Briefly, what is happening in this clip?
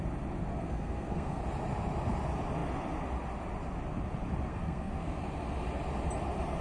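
Motorway traffic going past, its noise swelling and fading in waves as vehicles pass, over a low engine hum.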